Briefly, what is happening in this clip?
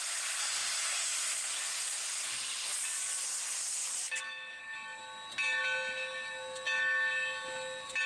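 Steam locomotive blowing a loud, steady hiss of steam from its cylinder cocks as it starts to pull away.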